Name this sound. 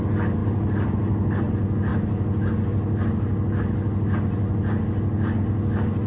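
washing machine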